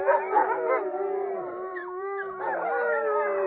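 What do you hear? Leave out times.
A pack of wolves howling in chorus, several long wavering howls at different pitches overlapping.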